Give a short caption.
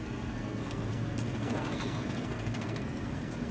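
John Deere combine running, a steady low machine drone heard from inside the cab.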